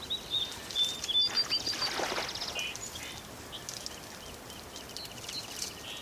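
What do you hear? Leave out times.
Small birds singing in short chirping phrases that recur several times, over a quiet open-air background with occasional soft rustles of dry reeds.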